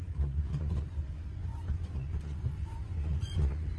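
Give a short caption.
Tourist road train driving along, heard from on board: a steady low rumble of its motor and wheels with occasional short knocks.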